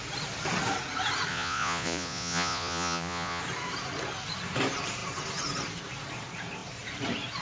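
Electric RC short-course trucks (Traxxas Slash 2WD) racing on dirt: the whine of their motors and gears rises and falls with the throttle over the hiss of tyres on loose dirt. Several sharp knocks sound, the loudest about four and a half seconds in.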